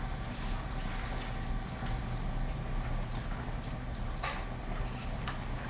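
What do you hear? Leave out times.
Courtroom room tone.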